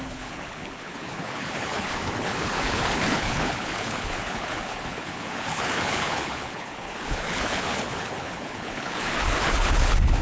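Sea water rushing and hissing past the hull and bow wave of a small sailboat under sail, swelling and easing as it punches through the waves every few seconds. Near the end, wind buffets the microphone in a low rumble, the loudest moment.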